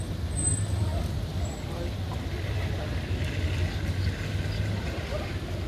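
Outdoor ambience of a city square: a steady low rumble, with faint voices of people nearby.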